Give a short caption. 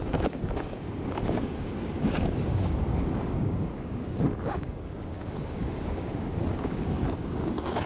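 Wind buffeting the microphone over sea waves washing against the rocks.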